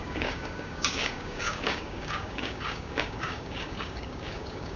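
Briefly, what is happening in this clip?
Doritos tortilla chips being crunched while eaten, a string of short, irregular crisp crunches.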